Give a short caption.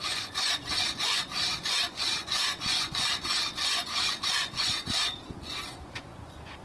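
TrailBlazer 24-inch takedown buck saw cutting through a log about ten inches thick.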